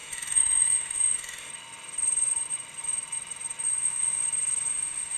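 Drill press running with a 1/4-inch twist bit cutting through soft cast brass, fed down in short spells over a steady high whine.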